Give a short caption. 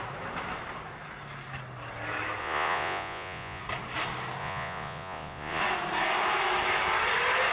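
Firenza Can Am rally car's Chevrolet V8 with side-exit exhaust, extremely loud and approaching at speed.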